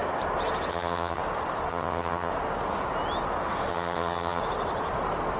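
Small birds giving short chirping calls, some rising and some falling, with two brief trills, over a steady low rumble.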